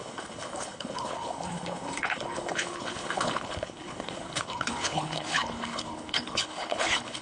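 A metal ladle stirring chicken soup in an aluminium pot, knocking and clinking against the pot several times over the hiss and bubbling of the simmering broth.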